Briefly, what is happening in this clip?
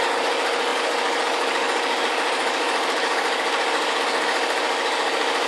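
Multi-head computerized embroidery machine stitching at high speed: a fast, steady mechanical clatter of the needle heads with a steady hum, unbroken throughout.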